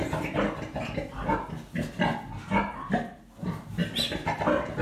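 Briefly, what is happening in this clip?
Gloucester Old Spot sow grunting as her newborn piglets suckle and squeal at her teats.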